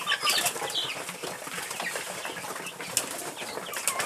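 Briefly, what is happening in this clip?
A flock of kienyeji chickens and pigeons feeding: a constant patter of sharp pecking and scratching clicks and wing flaps, with short high chirps now and then.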